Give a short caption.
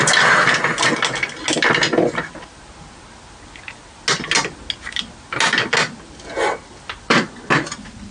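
Clear acrylic storage cases and nail-tip stands being handled: scattered sharp clicks, taps and clinks of hard plastic.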